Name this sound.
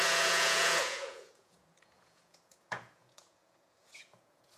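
blender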